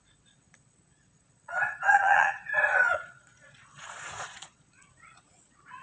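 A rooster crowing once, a call in about three parts lasting around a second and a half. About a second later comes a short burst of hiss.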